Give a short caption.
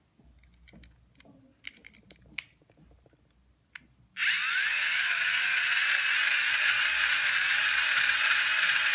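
Hand-cranked toy generator whirring as its handle is turned.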